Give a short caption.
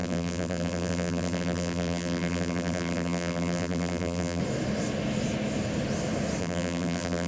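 Boeing 777-200ER jetliner on final approach, heard as a steady distant jet rush with a constant low hum underneath, holding an even level throughout.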